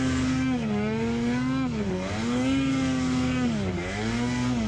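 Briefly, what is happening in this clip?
Ski-Doo snowmobile engine running hard through deep powder, its pitch rising and falling over and over as the throttle is worked, with a rushing hiss of snow over it.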